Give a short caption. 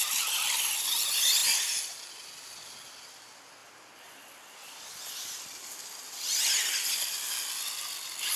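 Arrma Senton RC car's electric motor and drivetrain whining in repeated bursts as it speeds back and forth, the pitch rising and falling with each run, with the tires hissing over grass.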